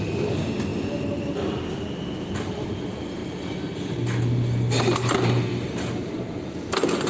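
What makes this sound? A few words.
wire bending machine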